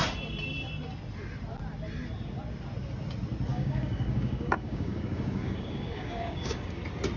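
Steady low rumble of road traffic, with background voices and a few short sharp clicks.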